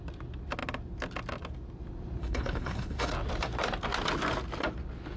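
Clear plastic bag crinkling and crackling as it is handled and pulled off a figure. The crackle is sparse at first and gets much busier about halfway through.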